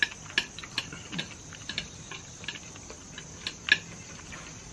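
Eating sounds: wooden chopsticks clicking against the plates and chewing, small irregular clicks with one louder click near four seconds in. A faint steady high insect trill underneath.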